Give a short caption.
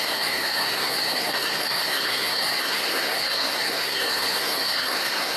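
Crickets chirping in a steady, continuous high trill over a faint background hiss.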